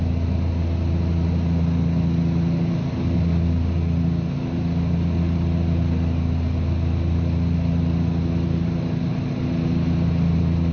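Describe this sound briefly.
Propeller engines of a small high-wing airplane heard inside the cabin on approach to land: a loud, steady low drone with a slow swelling and fading pulse.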